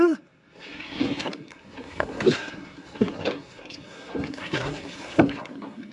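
Irregular splashes, sloshes and knocks as a hooked pike is fought at the surface beside a boat and the landing net is handled against the hull.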